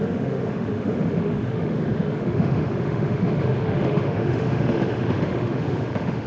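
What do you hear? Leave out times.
JR West KuMoYa 443 electric inspection train running past along the line.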